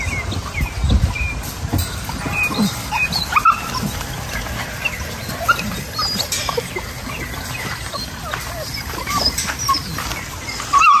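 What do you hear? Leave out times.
Puppies in a wire kennel pen whining and yipping faintly on and off.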